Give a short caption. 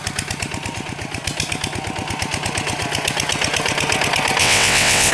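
Kubota tractor engine running with rapid, even firing pulses.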